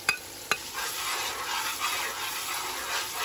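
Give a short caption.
Spices tipped into hot oil with fried ground onion, sizzling as a serving spoon stirs them.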